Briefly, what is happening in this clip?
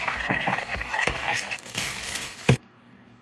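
Pumpkin pie filling being stirred briskly in a plastic mixing bowl: rapid scraping and tapping strokes of the utensil against the bowl.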